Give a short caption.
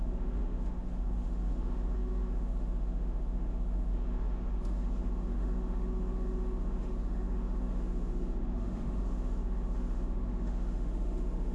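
Engine of a compact digging machine running steadily, loud and even with a heavy low rumble.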